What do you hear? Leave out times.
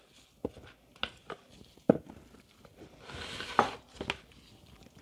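Silicone spatula stirring and scraping thick cold-process soap batter in a plastic jug, with faint scattered clicks and taps against the jug.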